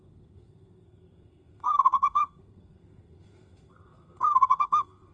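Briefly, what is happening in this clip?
Zebra dove (perkutut) cooing.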